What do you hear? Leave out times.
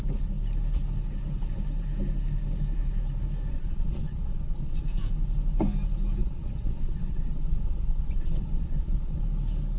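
Steady low rumble of a motorboat's engine idling, picked up through the hull and frame.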